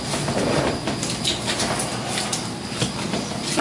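Trading cards being handled and sorted on a table: faint rustling of card stock with a few scattered light clicks and taps.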